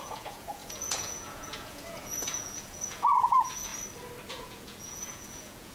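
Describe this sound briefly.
Zebra dove (perkutut) cooing: two short phrases of quick, stuttering notes.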